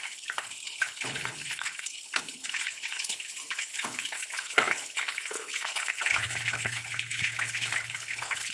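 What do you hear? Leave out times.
Batter-coated chicken pieces frying in hot oil in a pan: a steady sizzle thick with fine crackling.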